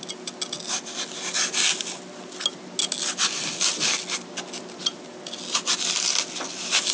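Knife blade paring the peel and flesh off an apple held in the hand: a run of short, irregular scraping strokes, busier and louder near the end.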